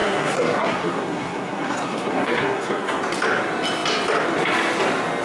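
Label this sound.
equipment handling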